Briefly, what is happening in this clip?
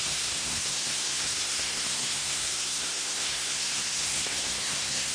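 Vapor blaster nozzle firing a wet abrasive slurry jet onto a metal tabletop: a loud, steady hiss with a thin, high whine on top.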